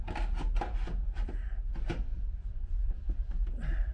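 Irregular clicks and knocks of hard objects being handled, over a steady low rumble.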